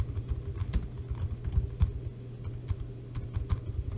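Typing on a computer keyboard: a quick, irregular run of key clicks as a two-word name is typed in.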